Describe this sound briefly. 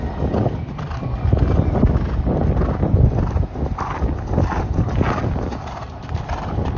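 A show-jumping horse's hooves cantering on a sand arena: a running beat of soft low thuds.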